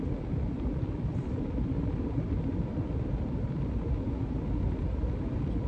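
Steady low road and engine rumble inside a car cabin cruising at highway speed.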